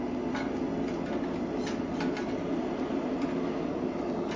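Gas forge burner running with a steady rushing noise, with a few faint clicks as the bar is handled in the forge mouth.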